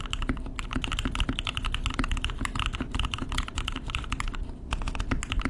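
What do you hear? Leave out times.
Fast, continuous typing on a custom 60% mechanical keyboard: a KBDfans Tofu case with an o-ring gummy-mounted aluminium plate, lubed Gateron Black Ink V2 linear switches, PBT keycaps and a DSA spacebar, the case filled with shelf-liner foam to damp the typical Tofu hollowness.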